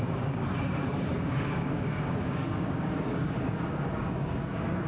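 Airbus A320 jet engines heard from the ground as the airliner climbs away overhead after a go-around, a steady, loud jet noise with a low, even rumble.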